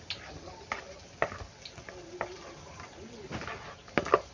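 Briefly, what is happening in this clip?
Green plastic spoon stirring thick bakwan batter of shredded vegetables and flour in a bowl, with irregular taps and scrapes of the spoon against the bowl.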